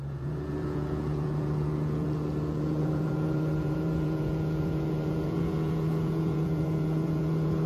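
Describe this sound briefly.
A small motorboat's engine runs steadily at speed, with water rushing and wind noise on the microphone.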